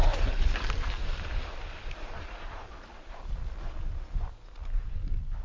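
Wind buffeting the microphone with a steady low rumble, over the hiss of skis sliding on packed snow as a skier pushes off and glides away. The ski hiss is strongest in the first second and then fades.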